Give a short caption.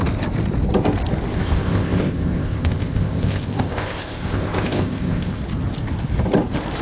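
Wind buffeting the microphone over the rush of water along a sculling boat.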